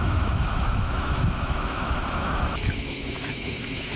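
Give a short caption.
Wind buffeting the microphone.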